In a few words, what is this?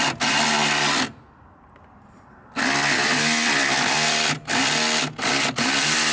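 electric ratchet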